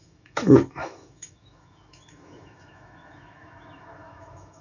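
A short "oop" exclamation, then faint clicks and a soft scraping rustle as small steel lock-pick tension wrenches are handled.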